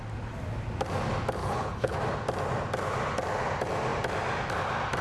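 Repeated dull knocks of a knife's spine hammering a cooked lobster claw wrapped in a towel on a cutting board, about two strikes a second, to crack a hard claw shell.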